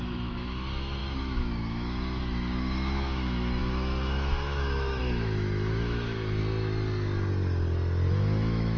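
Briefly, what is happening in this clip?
Hero Xpulse 200 single-cylinder motorcycle engine running under throttle.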